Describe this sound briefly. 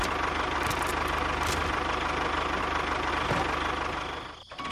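A tractor engine running steadily with a low, even knocking beat.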